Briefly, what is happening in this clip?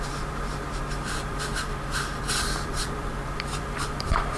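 Flat paintbrush dabbing and scraping acrylic paint across paper in faint, scratchy strokes.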